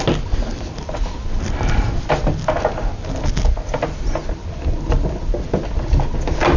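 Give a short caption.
A plastic SATA power connector and its cables being handled and pushed onto the hard drive's power port. Scattered small clicks and cable rustles are heard.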